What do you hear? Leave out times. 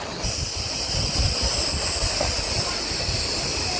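Outdoor walking ambience.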